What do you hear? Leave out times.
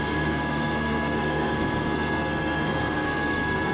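Steady cabin noise inside an Airbus A320 airborne after takeoff: jet engines and rushing air, with several steady engine tones and one high whine standing out above the rest.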